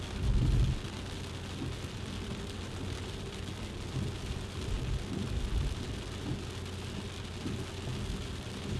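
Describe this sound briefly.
Suzuki Jimny on the road, heard from on board: a steady engine and road drone with an even hiss over it. Irregular low thumps come through it.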